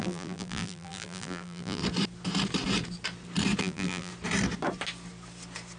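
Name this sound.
saw and drill press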